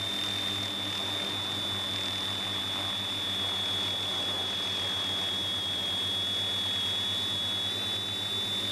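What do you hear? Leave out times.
TBS Discovery quadcopter's 400kv motors and 15-inch propellers running steadily, heard from the GoPro mounted on the drone: a high whine that wavers slightly in pitch over a low steady drone.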